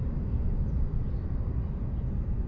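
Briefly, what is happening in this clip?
Tail end of a double-stack intermodal freight train rolling past, its wheels and cars clattering over the rails.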